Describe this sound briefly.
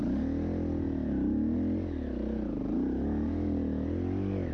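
Dirt bike engine running under the rider's throttle, its revs rising and falling again and again as it rides a rough, muddy trail.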